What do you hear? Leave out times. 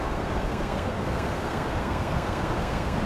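Vanquish VQ58 motor yacht cruising past at low speed: a steady rush of engine and hull wash on the water.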